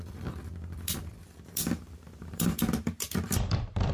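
Two metal Beyblade spinning tops, L-Drago Destroy and Fang Pegasus, whirring low and steady on a plastic stadium floor and clacking against each other. There is a single clack twice in the first two seconds, then a quick run of clacks as they wobble together and spin down near the end.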